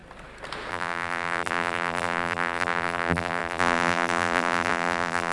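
Audience applauding, starting about half a second in and beginning to die down near the end.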